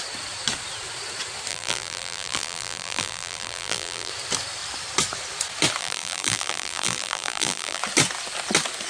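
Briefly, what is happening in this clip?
Steady chopping.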